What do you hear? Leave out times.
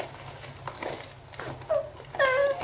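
A paper bag crinkling and rustling as a dry baking ingredient is tipped out of it into a bowl.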